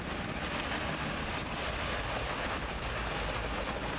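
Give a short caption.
Steady rumble of a freight train's autorack cars rolling across a bridge, mixed with wind buffeting the microphone.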